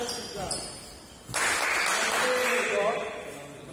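Badminton rally on an indoor court mat: short high squeaks of shoes on the court in the first second, then a sharp hit about one and a half seconds in, followed by a man's voice calling out as the rally ends.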